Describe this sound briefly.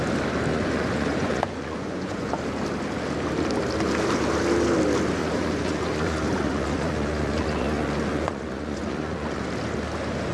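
Wind noise on the microphone over the wash of choppy river water, with a low steady hum beneath from a passing lake freighter's engine.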